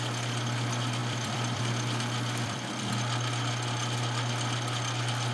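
Small metal lathe running steadily with its four-jaw chuck spinning: a steady low motor hum with an even hiss over it, dipping briefly about two and a half seconds in.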